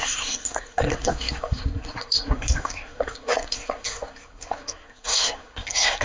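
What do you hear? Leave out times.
Close-miked eating sounds: wet smacking and chewing, and fingers mixing rice and curry on steel plates, with a few dull thumps.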